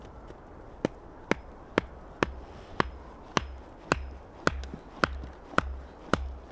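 Small axe chopping wood in a steady run of sharp blows, about two a second, starting about half a second in. Near the end come a few lighter, quicker strikes.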